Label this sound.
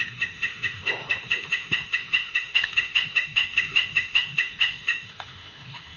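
animal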